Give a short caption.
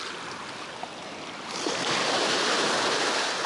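Sea waves washing onto the shore.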